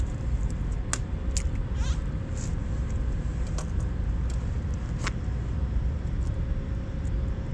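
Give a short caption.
Scattered small clicks and light metallic rattles of fishing tackle being handled, over a steady low rumble.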